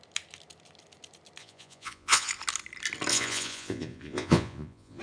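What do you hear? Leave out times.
Small screwdriver and loose screws clicking faintly against a plastic power-tool battery pack.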